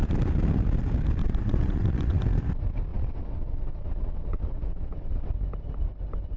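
Motorcycle engine running while riding along, mixed with heavy wind noise on the microphone. The sound turns duller for a few seconds in the middle.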